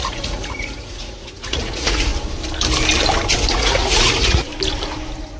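Pond water splashing and sloshing around a person wading waist-deep and working his hands at the surface. It is loudest in the middle.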